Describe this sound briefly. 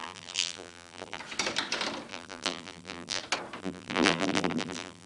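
A wooden, glass-fronted gun cabinet being worked open by hand: a string of clicks, knocks and rattles of wood and glass as its door is unlocked and swung open.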